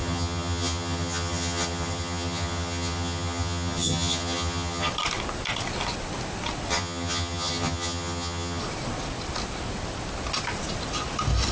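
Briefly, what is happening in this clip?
Plastic LEGO pieces clicking and knocking as they are handled and pressed together, in scattered irregular clicks with a few heavier knocks.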